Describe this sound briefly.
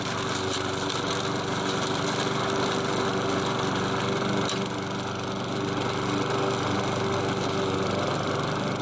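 Masport rotary lawn mower with a Briggs & Stratton four-stroke engine running steadily, its two-blade mulching cutter spinning under the deck.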